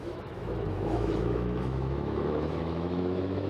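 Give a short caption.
A motor's engine running.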